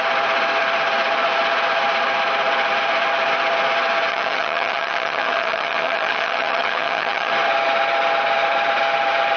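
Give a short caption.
Farm grinding mill running steadily as it grinds feed into a sack, giving a constant high whine over an even grinding noise.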